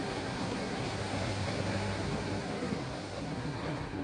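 Large split-flap departure board updating: many flaps flipping at once, blending into a dense, steady rattling clatter.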